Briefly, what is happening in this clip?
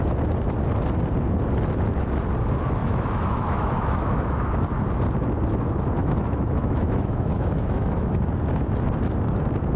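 Wind buffeting the microphone over the steady rumble of a car on the move.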